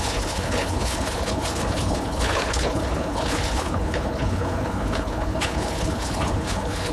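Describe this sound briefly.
Plastic bag crinkling and rustling.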